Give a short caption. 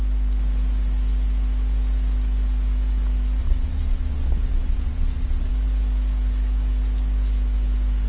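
Steady low electrical hum, with a fainter higher steady tone over a light hiss, unchanging throughout.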